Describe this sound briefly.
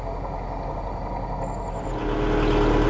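Narrowboat engine running steadily at cruising pace, a low even thrum.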